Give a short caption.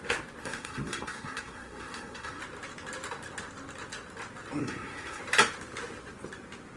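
Scattered light plastic clicks and knocks from the handle of a Bissell ProHeat 2X Revolution carpet cleaner being handled and fitted during assembly.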